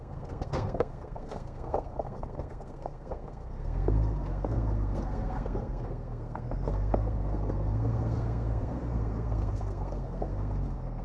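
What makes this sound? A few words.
4WD vehicle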